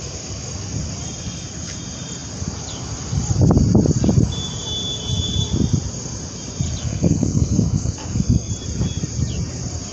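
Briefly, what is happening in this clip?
A steady, high-pitched chorus of insects keeps up without a break.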